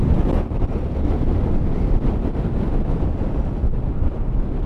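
Loud wind noise on the microphone of a moving motorcycle, over the steady low drone of its engine and tyres on the road.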